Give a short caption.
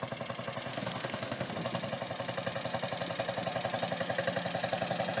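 Vintage tractor engines running as a line of old tractors drives past one after another.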